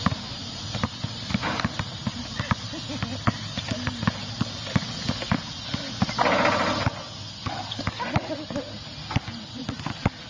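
A basketball bouncing again and again on an outdoor hard court as it is dribbled, over a steady background hiss. About six seconds in there is a brief, louder clatter as a shot reaches the hoop.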